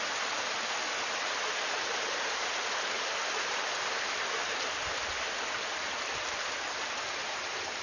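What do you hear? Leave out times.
Steady, toneless rushing hiss, most of it high-pitched.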